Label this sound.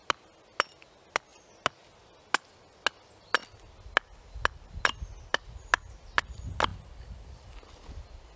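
axe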